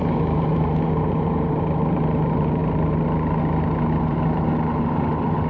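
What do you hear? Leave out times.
Bell 429 GlobeRanger helicopter taxiing close by: the steady whine of its twin turboshaft engines over an even main-rotor beat.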